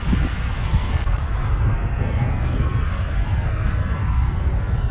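Steady low rumble of wind buffeting the microphone, mixed with road noise while moving along the road.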